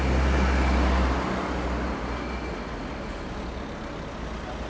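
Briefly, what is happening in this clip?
Street traffic: cars driving past one after another, engine rumble and tyre noise swelling and fading as each one passes.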